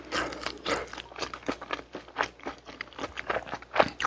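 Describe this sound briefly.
Close-miked eating sounds: spicy jjolmyeon noodles and kimbap being chewed, a dense, irregular run of wet clicks and smacks, with a few dull low knocks.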